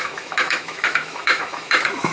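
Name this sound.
spoon stirring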